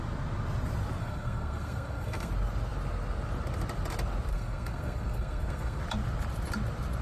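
Jeep driving slowly along a muddy dirt road, heard from inside the cab: a steady low rumble of engine and tyres that grows heavier about two and a half seconds in. Scattered short clicks and knocks sound over it.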